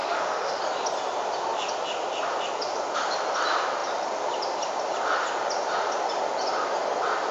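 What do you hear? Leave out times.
Outdoor ambience.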